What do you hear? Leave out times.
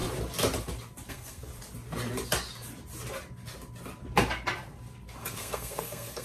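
Cardboard shipping box being opened and handled: flaps pulled and rustling.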